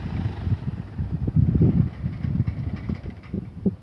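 Wind buffeting the microphone: irregular low rumbles that come in gusts, strongest about two seconds in and dying down near the end.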